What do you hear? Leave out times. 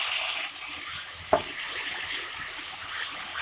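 Garlic paste, green chillies and cumin sizzling in hot oil in a wok.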